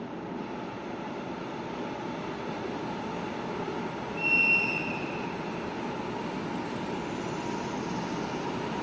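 A train running on the track: a steady rolling noise that grows slowly louder, with one short high-pitched squeal about four and a half seconds in.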